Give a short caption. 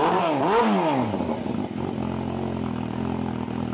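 Motorcycle engine revved several times, its pitch climbing and falling with each blip.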